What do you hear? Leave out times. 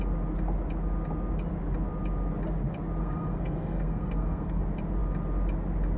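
Semi-truck's diesel engine running at low speed in the cab during slow manoeuvring, with a steady fast ticking throughout.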